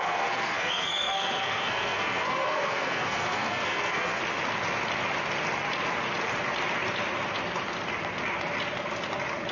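Audience applauding steadily after a figure skating program, slowly tapering toward the end.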